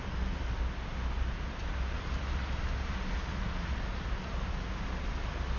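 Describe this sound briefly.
Steady city road-traffic rumble of passing vehicles.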